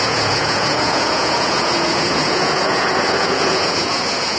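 Steady, high-pitched buzzing of a cicada chorus in the park trees, unbroken throughout.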